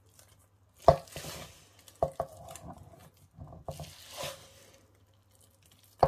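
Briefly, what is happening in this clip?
Wooden spoon scraping and knocking in a stone-coated pan and against a lined cake tin as a sticky chocolate-biscuit mixture is scooped and pressed: irregular sharp taps with scraping and squelching between them. A faint low hum runs underneath.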